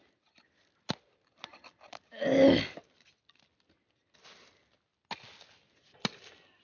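A person coughs once, about two and a half seconds in, among scattered sharp clicks and snaps.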